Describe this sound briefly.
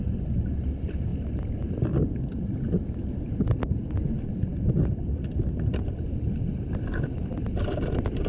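Underwater noise as heard by a camera in its housing below a waterfall: a steady low rumble of moving water, with scattered small clicks and knocks.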